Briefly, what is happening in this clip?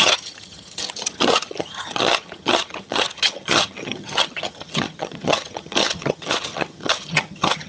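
Crispy deep-fried pork belly crackling being bitten and chewed.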